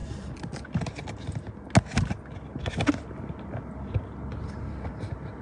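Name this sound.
knocks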